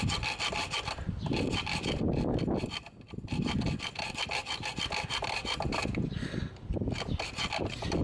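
Hand-held hacksaw blade sawing back and forth across the head of a five-sided Torx screw on a Toyota idle air control valve, in quick even strokes of metal rasping on metal with a brief pause about two and a half seconds in. It is cutting a straight slot so that the screw can be turned with a flat-blade screwdriver.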